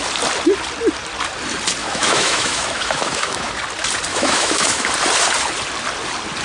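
A horse's hooves splashing as it wades through a shallow creek, with irregular faint splashes. A few brief pitched sounds come about half a second in and again near the end.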